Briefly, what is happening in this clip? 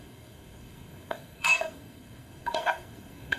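A metal spoon clinks against the side of a glass measuring jug as thick slime is stirred and pressed inside it. The clinks come irregularly, each with a short glassy ring.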